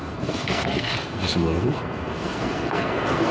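A few light clicks and a short clatter of handling noise, about a second and two and a half seconds in, over steady outdoor background hiss.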